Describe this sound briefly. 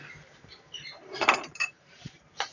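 Hands working paratha dough on a kitchen counter: irregular taps and knocks, with a couple of longer rubbing, scraping sounds as the dough is floured and pressed flat.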